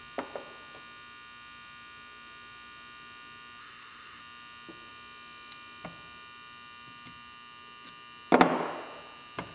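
Small metal clicks and a louder clatter about eight seconds in as the choke door and lever of a Marvel Schebler carburetor are fitted with needle-nose pliers. A steady electrical mains hum runs throughout.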